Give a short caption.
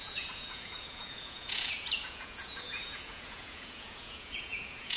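Insects keeping up a steady high-pitched drone, with several birds calling over it in short chirps and whistles.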